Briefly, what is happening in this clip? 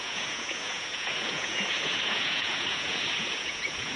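African elephants splashing and wallowing in a muddy waterhole.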